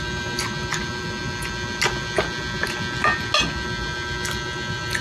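Eating at the table: about ten scattered sharp clicks and taps, the two loudest close together a little past halfway, over a steady electrical hum.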